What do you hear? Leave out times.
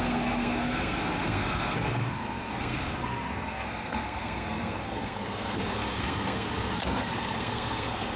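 Volvo side-loading garbage truck with its diesel engine running while the hydraulic grab arm lifts and tips wheelie bins into the hopper. A steady hum comes and goes, with a few sharp clunks of bins knocking.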